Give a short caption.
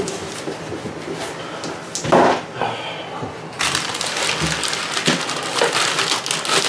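A thin plastic bag crinkling and rustling as a hard-shell camera case wrapped in it is handled and unwrapped, with about five sharp knocks spread through.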